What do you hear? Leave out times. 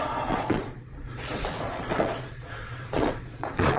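Bare feet shuffling and judo gi cloth rustling on a foam mat as a throw is drilled.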